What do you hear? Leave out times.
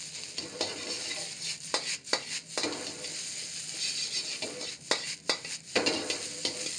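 Fried rice sizzling in a wok while a metal ladle scrapes and clacks against the pan.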